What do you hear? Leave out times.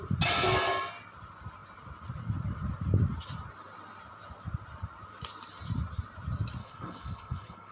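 Blue coloured pencil scribbling back and forth on paper over a clipboard, a fast, uneven run of rubbing strokes as an area is filled in with colour.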